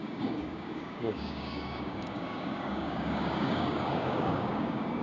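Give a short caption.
A minivan approaching along the street, its tyre and engine noise growing steadily louder as it nears.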